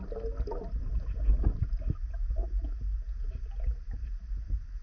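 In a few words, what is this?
water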